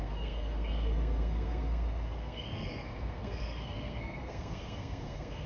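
Scania K440 coach's inline-six diesel engine running at low speed as the double-decker bus manoeuvres, a deep steady rumble. Short high-pitched squeaks come and go throughout.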